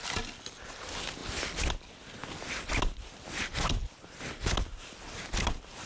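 An axe chopping into a downed log, about one strike a second, each a sharp chunk with a dull thud beneath it.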